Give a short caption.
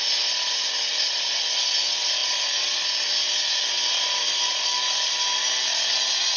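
Gas-powered cut-off saw running at high revs with its blade grinding through concrete.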